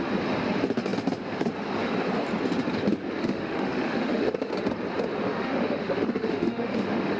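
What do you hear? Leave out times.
5-inch gauge miniature train running along its raised track, heard from on board: a steady rush of wheels on the rails with occasional faint clicks.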